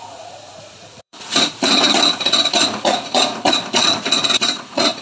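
Metal spatula clattering and scraping against a steel kadai in quick repeated strikes, about three a second, as an egg is broken up and stirred into fried beans. The strikes begin about a second in, after a short quiet spell.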